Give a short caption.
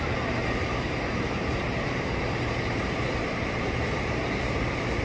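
Extension-pole electric polisher running at a steady speed, its buffing pad working against the aircraft's painted skin: an even motor whine over a low rumble.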